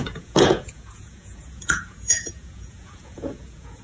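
Two light clinks about half a second apart, a paintbrush knocking against hard painting gear while watercolour is mixed.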